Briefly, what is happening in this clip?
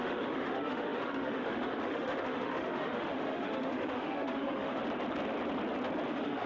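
Fireworks finale: a dense barrage of bursts that runs together into one steady, loud roar, with no single bangs standing out.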